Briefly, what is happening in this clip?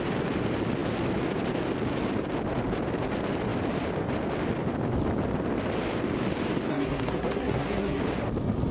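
Steady rush of wind buffeting a camera mounted on the front of a steel roller coaster train at speed, over the rumble of the train running along the track.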